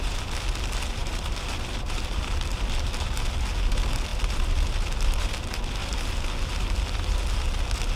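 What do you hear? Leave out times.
Steady rain hitting a car's windshield and roof over the low rumble of tyres on a wet highway, heard from inside the cabin of a 2010 Toyota Camry at highway speed.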